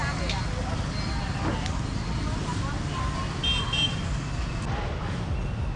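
Busy street ambience with a steady low rumble of passing motorbike traffic and voices talking in the background. There is a short high beep about two-thirds of the way through.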